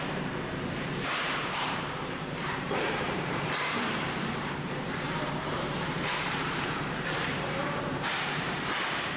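Ice hockey game in an arena: skates scraping the ice and sticks and puck clacking in a run of short knocks, over a steady hum and crowd noise, with a brief whistle near the end.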